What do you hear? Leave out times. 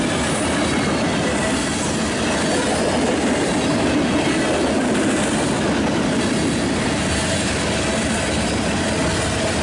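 Freight train of covered hopper cars rolling past at about 48 mph: the loud, steady sound of steel wheels running on the rails.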